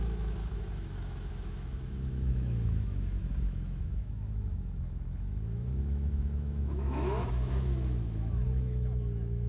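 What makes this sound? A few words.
car engine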